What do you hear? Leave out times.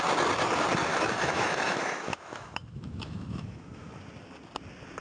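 Skis sliding and scraping over packed snow, with wind on the microphone, as a skier runs down a forest track.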